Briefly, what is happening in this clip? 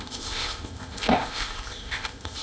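Dry breadcrumbs rustling and scraping as hands press and rub them onto an egg-dipped round of bread in a bowl.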